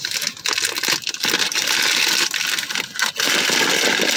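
A mailing envelope being torn open and crinkled by hand: steady crinkling broken by sharp rips, the loudest about a second in and again about three seconds in.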